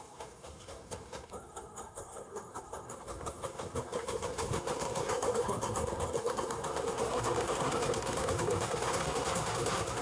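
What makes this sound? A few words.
steam locomotive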